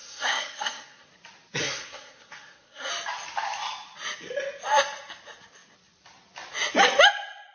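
Bursts of laughter and chuckling, partly played back by a plush talking parrot toy that repeats what it hears, ending in a sudden cut-off about seven seconds in.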